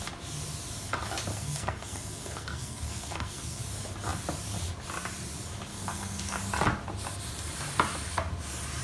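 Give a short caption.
Microfiber cloth wiping an LCD monitor screen.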